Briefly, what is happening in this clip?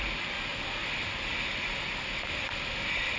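Steady rushing of a river flowing nearby, with a couple of faint clicks.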